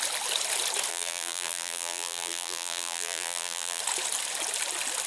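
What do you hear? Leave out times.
Steady rushing of running water, even and unbroken, starting suddenly after a moment of silence.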